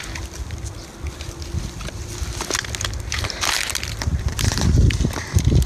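Dry grass and reed stalks crunching and rustling in irregular bursts, with a few sharp clicks and low handling bumps.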